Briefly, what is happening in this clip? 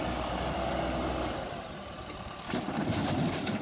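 Diesel engines of a JCB backhoe loader and a tractor running steadily.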